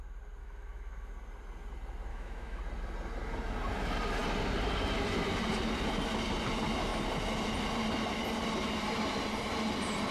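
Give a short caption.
Diesel-hauled freight train passing at speed. Its low rumble grows louder.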